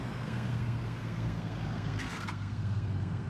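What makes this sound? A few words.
truck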